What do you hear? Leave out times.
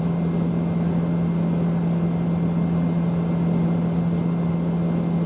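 Cabin noise of a Saab 340B turboprop airliner in flight: the steady drone of its General Electric CT7 turboprop engines and propellers, heard from inside the cabin, with a strong low hum and a faint high whine.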